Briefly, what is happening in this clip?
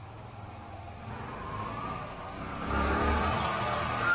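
Distant Yamaha YBR125 single-cylinder four-stroke engine revving up and down in short bursts as the motorcycle is ridden through the cones.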